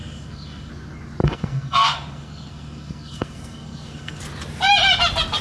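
Domestic waterfowl honking: one short call about one and a half seconds in, then a quick run of several honks about four and a half seconds in. Two sharp knocks come between the calls.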